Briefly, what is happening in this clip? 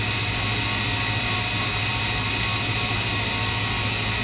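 Sherline grinder's motor and small grinding wheel running, a steady hum under a high hiss.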